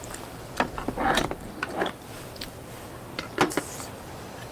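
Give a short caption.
Eating sounds: chewing and a few short, louder mouth noises, with scattered light clicks of utensils, over a steady background hiss.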